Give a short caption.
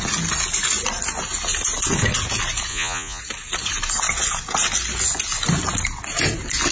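Piglet sucking milk from a feeding bottle, many quick clicks of sucking.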